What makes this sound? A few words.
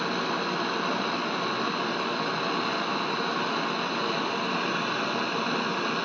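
gas torch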